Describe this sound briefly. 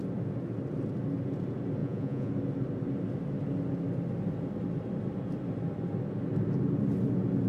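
Car driving at road speed, heard from inside the cabin: steady engine hum and tyre noise.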